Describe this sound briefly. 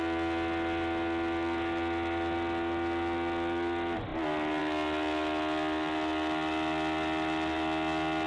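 Honda CB350-based parallel-twin engine of a Drixton 350 MkII race bike, heard on board at high revs under full throttle.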